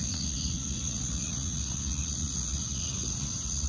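Crickets trilling steadily at a high pitch, with a low rumble underneath.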